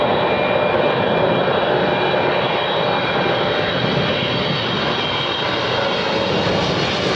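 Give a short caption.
Boeing 777-300ER's twin GE90 turbofan engines on final approach to land.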